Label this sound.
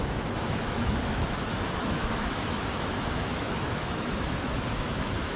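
ambient noise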